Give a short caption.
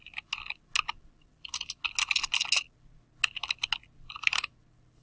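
Computer keyboard being typed on: quick runs of keystroke clicks in four short bursts, with brief pauses between them.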